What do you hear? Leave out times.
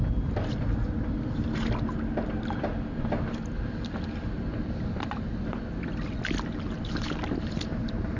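Rocks being lifted and turned over in shallow seawater: many short, sharp knocks of stone on stone and splashes of water, over a steady low rumble.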